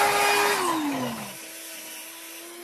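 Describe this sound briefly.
An old electric jigsaw mounted under a homemade scroll-saw table, running and sawing plywood, with a steady motor whine over the cutting noise.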